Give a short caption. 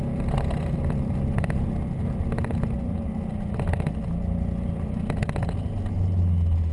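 Motorcycle engine running under changing throttle, its note rising and falling, with wind rushing over the bike.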